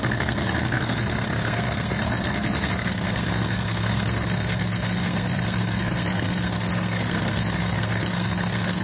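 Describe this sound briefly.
Top Fuel dragster's supercharged nitromethane V8 running steadily and very loud at the starting line.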